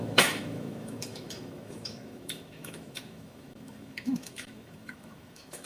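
Metal spoons clinking and scraping in small glass dessert cups of buko salad, with one sharp clink about half a second in and many light ticks after it.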